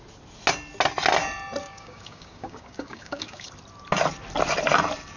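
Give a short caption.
Metal drill parts clinking and knocking against a stainless steel bowl, the sharper knocks ringing briefly.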